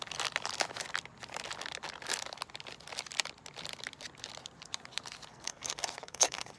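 Clear plastic zip-top bag crinkling and rustling as it is pulled open and a container is worked out of it. The crackles are irregular, with one sharper crackle about six seconds in.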